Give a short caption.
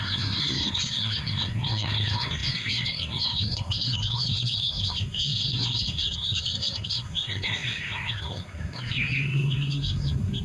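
Newly hatched chicks peeping without pause, a dense chorus of quick high cheeps. Underneath.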